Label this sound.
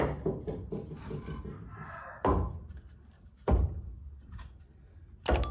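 knocks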